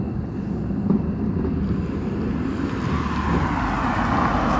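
Wind buffeting the microphone with a low rumble. About halfway through, a car's tyre-on-road hiss starts to build as it approaches, growing louder toward the end.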